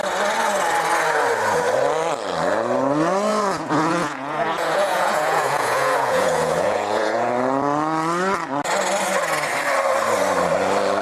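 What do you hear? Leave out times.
World Rally Cars' 1.6-litre turbocharged four-cylinder engines driven hard through a bend, one car after another, the engine note rising and falling again and again with gear changes and braking.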